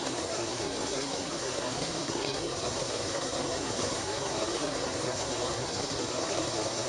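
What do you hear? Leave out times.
Steady cabin noise of a Boeing 737-800 in flight, the rush of airflow and engines heard from inside the cabin.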